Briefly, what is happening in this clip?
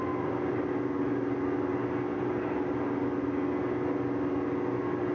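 A steady drone of a few held low tones over a dense rumble, with no beat.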